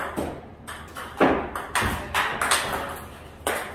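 Table tennis ball struck with backhand loop and topspin strokes in a practice drill: sharp clicks of the celluloid-type ball on the paddle rubber and bounces on the table, several each second in an uneven rally rhythm.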